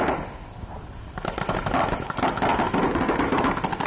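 Paintball markers firing in rapid, overlapping volleys of sharp pops. The firing thins out for about a second shortly after the start, then resumes densely.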